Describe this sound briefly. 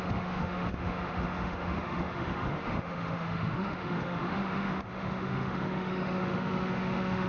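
Sport motorcycle being ridden, heard from onboard.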